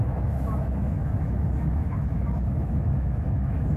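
Steady low rumble of an MTR South Island Line metro train running through a tunnel, heard from inside the car: wheels on rail and tunnel noise, loud and even throughout.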